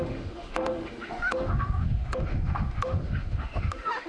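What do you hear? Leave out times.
Chickens clucking, with short higher calls and scattered sharp ticks mixed in.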